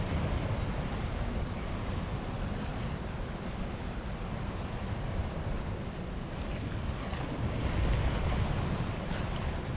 East Lighthouse, Battery Parade, Whitby, UK - east pier ... outgoing tide ...
east pier ... outgoing tide ... lavalier mics on T bar on fishing landing net pole ... over the side of the pier ...
8 March